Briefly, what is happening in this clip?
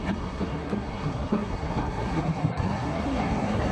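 Steam locomotive running through a station and passing close by: a steady rumble and rush of the engine and its wheels.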